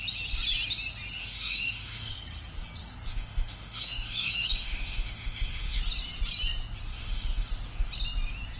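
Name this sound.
birds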